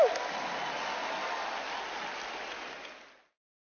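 Concert audience applauding, with a brief voice call at the very start; the applause fades out about three and a half seconds in.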